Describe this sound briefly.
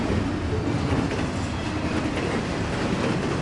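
Double-stack intermodal freight train's container well cars rolling past: a steady rumble with frequent irregular clicks and knocks from the wheels on the rails.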